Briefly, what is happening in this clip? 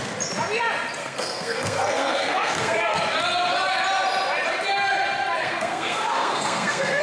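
Basketballs bouncing on a hardwood gym floor under continuous talking and shouting from players and spectators, echoing in a large hall.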